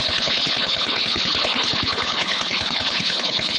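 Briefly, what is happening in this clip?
Engine-driven homemade circular saw bench ripping albasia (sengon) timber: the engine runs steadily under the blade.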